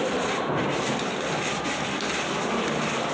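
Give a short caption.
Hand-cranked cardboard automata running.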